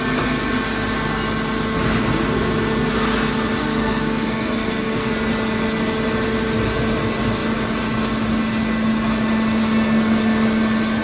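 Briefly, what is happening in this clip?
Hydraulic power unit of an industrial scrap metal baler running with a steady hum.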